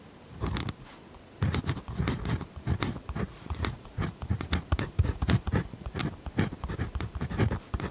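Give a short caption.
Ballpoint pen writing on paper: quick scratchy strokes in runs, with short pauses now and then.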